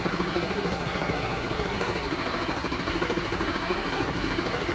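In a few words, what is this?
motorcycle engine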